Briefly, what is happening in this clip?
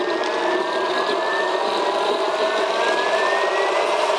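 Electric blender motor running under load, puréeing squash velouté into a smooth cream, its whine rising slowly in pitch as it speeds up.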